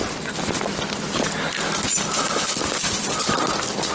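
Irregular footsteps and light crunches on a dry, rocky dirt trail strewn with leaves, from a person walking and two dogs moving about.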